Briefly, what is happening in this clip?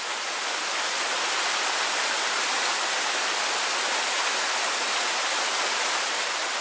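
Waterfall.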